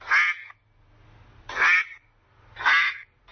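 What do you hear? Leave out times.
Duck quacking: short, loud quacks repeated over and over, often in quick runs of two or three.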